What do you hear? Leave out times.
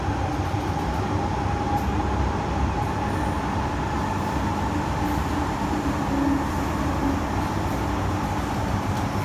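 Inside a carriage of an MTR Metro-Cammell electric train running through a tunnel.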